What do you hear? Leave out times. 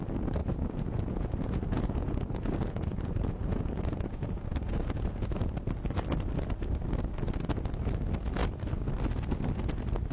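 Mazda MX-5 race car's four-cylinder engine under throttle, heard from inside the cockpit.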